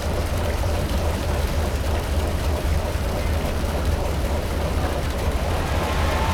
southern pier, Gdynia - onyx departure
departure of ship onyx to Hel. (sony d50)
Gdynia, Poland, 3 May 2017